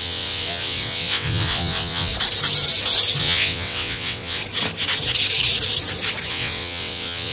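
Hand wet-sanding a black marble clock case with a small piece of 1200-grit wet-or-dry paper: a steady rubbing hiss of back-and-forth strokes on the stone.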